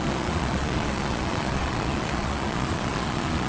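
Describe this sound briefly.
Steady low rumble of outdoor road traffic and vehicle noise, with no distinct events.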